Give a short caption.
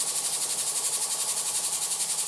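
Weeden 902 toy steam engine running steadily: its oscillating cylinder exhausts in a fast, even chuffing with a strong steam hiss.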